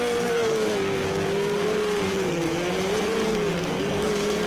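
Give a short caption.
Quadcopter's electric motors and propellers whining steadily, the pitch rising and falling repeatedly, heard from a camera mounted on the frame.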